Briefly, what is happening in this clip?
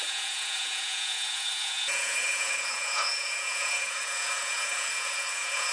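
Metal lathe cutting a steel tube with an insert cutting tool.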